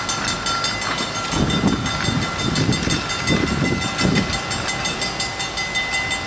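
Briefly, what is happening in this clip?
Vintage Boston Orange Line elevated Type 9 rapid-transit car moving away along the track, with a steady high whine.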